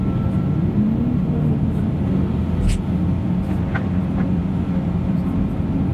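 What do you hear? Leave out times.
Diesel engines of a Cat 336 excavator and a McCloskey screening plant running steadily.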